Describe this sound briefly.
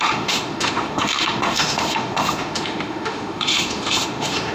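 Silicone spatula stirring and scraping a spice-and-sauce paste against a disposable aluminium foil tray.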